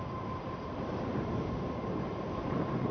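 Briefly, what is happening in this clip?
Electric bike motor whining, its pitch climbing slowly as the bike gathers speed, over a loud rumbling noise.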